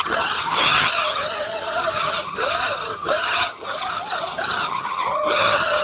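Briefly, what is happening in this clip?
Electric shifter go-kart's tyres squealing on asphalt as it slides through donuts, the squeal wavering and arching up and down in pitch.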